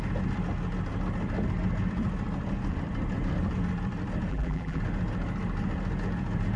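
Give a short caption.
Small motorboat's engine running steadily, a low, even drone with no change in speed.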